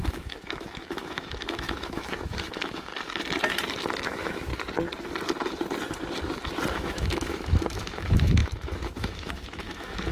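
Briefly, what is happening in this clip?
Footsteps crunching on a gravel road at a steady walking pace, with a few low thumps.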